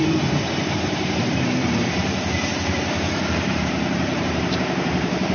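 Motor-driven workshop machine running steadily: an even mechanical hum with a rapid, regular pulsing.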